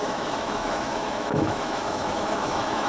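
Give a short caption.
Handheld gas torch flame hissing steadily while heating scrap silver and copper on a soldering block.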